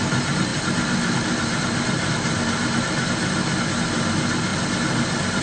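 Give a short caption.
Chinese mini lathe running with its spindle at about 300 rpm, its motor and gear train humming steadily while a blue nano DCMT 070204 carbide insert turns a hard tool steel block.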